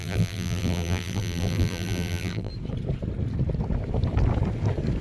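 Wind buffeting the microphone aboard a boat at sea, a constant low rumble. For the first two and a half seconds a high hissing whine with steady tones rides over it, then cuts off suddenly.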